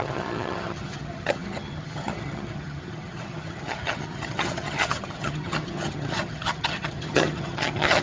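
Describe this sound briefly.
Close handling sounds: a stick of soft butter squeezed out of its paper wrapper into an enamel bowl, the wrapper crinkling and rustling in a dense run of irregular clicks and crackles.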